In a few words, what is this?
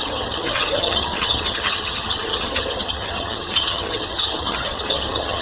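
water tap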